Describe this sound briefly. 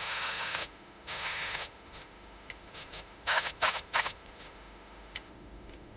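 Parkside cordless drill boring holes into drywall in short bursts.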